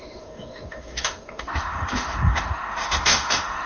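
Light metallic clicks of a lever-action rifle being handled and loaded with .357 Magnum cartridges. A few faint clicks come about a second in and two sharper clicks a little after three seconds.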